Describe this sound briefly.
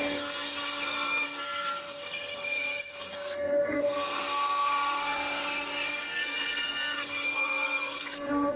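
Table saw running with a steady whine while crosscutting glued-up hardwood strips on a sled. The rasp of the blade through the wood comes and goes over several cuts.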